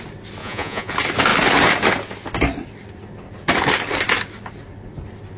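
Rustling, crinkling handling noise in bursts: a brief one at the start, a longer and louder one about a half to two and a half seconds in, and a shorter one about three and a half seconds in.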